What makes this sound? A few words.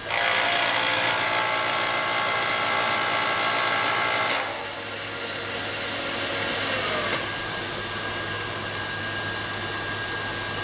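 milling machine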